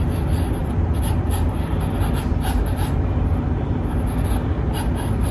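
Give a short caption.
Drawing on sketchbook paper: a drawing tool scratching in short, irregular strokes, over a steady low background hum.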